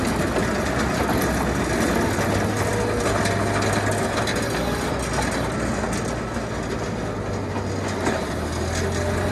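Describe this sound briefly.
Loader's engine running steadily under load while a front-mounted PCME V-plow scrapes packed snow and ice along the road surface, the engine hum rising and falling a little with the work.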